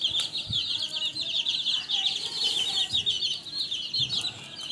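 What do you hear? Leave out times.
A flock of chickens and pigeons feeding: hens clucking, wings flapping and scattered sharp clicks, under a steady high-pitched chirring.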